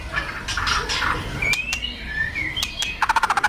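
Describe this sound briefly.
White-rumped shama calling loudly: rapid sharp whistled notes that sweep up and down, mixed with harsh crackling rattles (the 'kretekan') and short explosive notes (the 'tembakan'), the agitated calls of a fighting shama.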